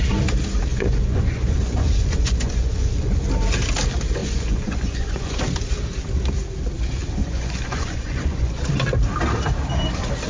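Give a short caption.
Jeep driving slowly over a rough dirt trail: a steady low engine and drivetrain rumble with scattered knocks, rattles and scrapes.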